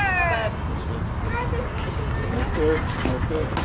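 A high voice holds one long, drawn-out call that falls in pitch at the start, like a cheer shouted from the stands or the dugout. Faint scattered voices follow, and there is a single sharp click near the end.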